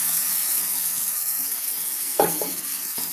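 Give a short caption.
Cooked fenugreek-leaf dal poured into hot oil with fried onions and curry leaves.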